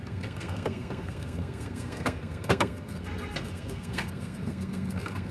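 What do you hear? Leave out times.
Long screwdriver working a screw in a plastic printer chassis: scattered small clicks and scrapes of metal on screw and plastic.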